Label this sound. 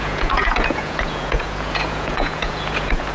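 stone hammer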